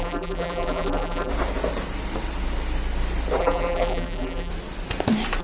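Graphite pencil scratching softly on drawing paper while shading a portrait, growing stronger around the middle, with a light click near the end.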